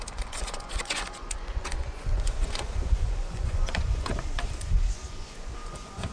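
Plastic washer-fluid bottle and other stored items being handled and lifted out of a car trunk's under-floor compartment: rustling and a run of small clicks about half a second in, then separate knocks of plastic against the trunk trim, over a low rumble.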